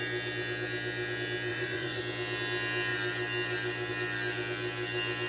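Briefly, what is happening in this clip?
Electric beard trimmer with a metal T-blade running with a steady buzz as it cuts beard hair along the cheek and sideburn.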